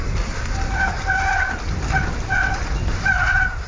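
Wet mountain bike disc brakes squealing in about five short bursts as they are dragged on a descent, over a steady low rumble of wind and trail noise.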